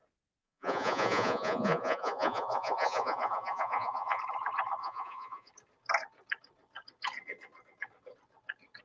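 Computerized sewing machine stitching a seam through minky plush fabric: a rapid, even run of needle strokes over a steady motor whine. A brief burst at the start, then a longer run of about five seconds that stops, followed by a few scattered light clicks.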